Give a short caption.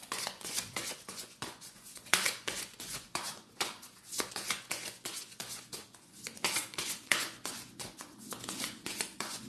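A deck of tarot cards being shuffled by hand at length: a continuous run of quick, crisp card clicks and flutters.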